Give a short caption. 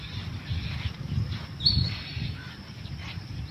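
Soft, irregular thuds of footsteps in sandals on grass, with birds calling now and then.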